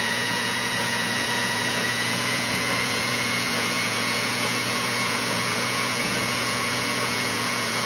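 Electric treadmill running at a steady speed: an even motor whine with a high tone that creeps up slightly, over the hiss of the moving belt.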